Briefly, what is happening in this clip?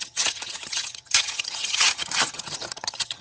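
Foil wrapper of a trading card hobby pack being torn open and crinkled by hand.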